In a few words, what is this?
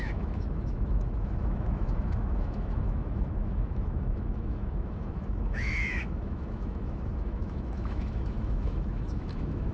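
bird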